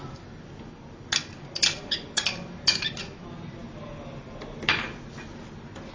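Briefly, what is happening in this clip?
A steel spoon clinking and scraping against a small glass bowl and a steel saucepan as the bowl is emptied into the pot.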